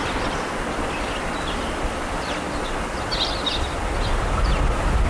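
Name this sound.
birds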